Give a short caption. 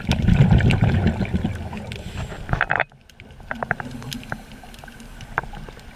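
Underwater sound of a scuba diver breathing through a regulator.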